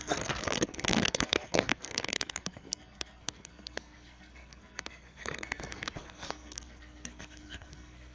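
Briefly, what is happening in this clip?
A large dog breathing in huffs and scuffling as it mouths a kitten in rough play, coming in a few loud spells.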